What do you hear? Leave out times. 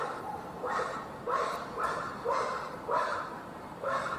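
An animal calling over and over.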